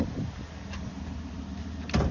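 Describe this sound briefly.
Ram 1500 pickup's engine idling steadily.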